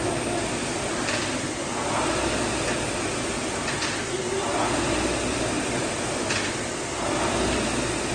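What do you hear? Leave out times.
Air-resistance rowing machine being rowed at a steady pace.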